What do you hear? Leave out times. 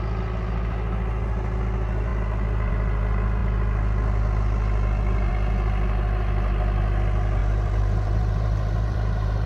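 Heavy diesel engine of an earthmoving machine running steadily.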